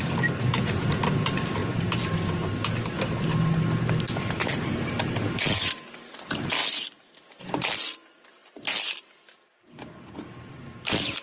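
Milwaukee M18 cordless impact wrench run in six short bursts over the second half, loosening a car wheel's lug bolts. Before the bursts there is only low background noise with light clicks.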